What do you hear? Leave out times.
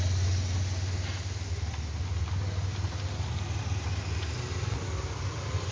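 Street traffic rumbling steadily.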